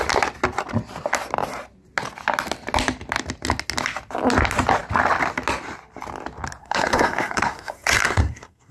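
Plastic blister packaging of a Hot Wheels die-cast car crinkling and tearing as it is pulled off its card by hand. It comes in irregular bursts with short pauses, and the loudest is near the end.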